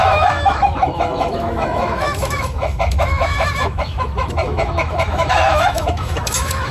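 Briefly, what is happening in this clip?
Gamecocks and hens in a pen, clucking and crowing over one another.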